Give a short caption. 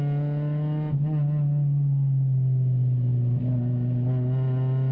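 Chevy race car's four-cylinder engine heard from inside the cabin, running hard at high revs. Its pitch climbs and levels off with the gears.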